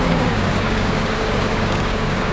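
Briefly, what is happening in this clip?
Boat engine running steadily under way, with the propeller wash churning and splashing behind the stern.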